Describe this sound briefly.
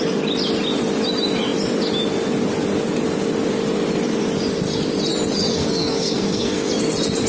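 Songbirds singing and chirping, several overlapping songs of short, high phrases.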